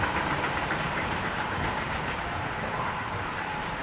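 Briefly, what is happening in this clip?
Escalator running as it carries the rider up: a steady mechanical hum and rumble.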